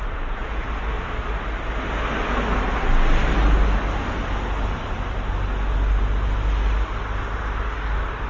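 A car passing on the street: its tyre and engine noise swells to a peak about three seconds in, then fades, over a steady low rumble of street traffic.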